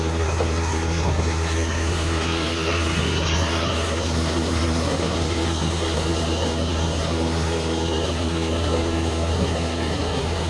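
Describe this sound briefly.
Caterpillar 305.5E2 mini excavator's diesel engine running at a steady pitch while it digs and grades dirt.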